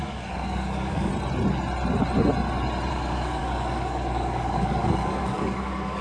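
Large bus engine running as the bus pulls away, a steady low engine drone with a shift in tone about five seconds in.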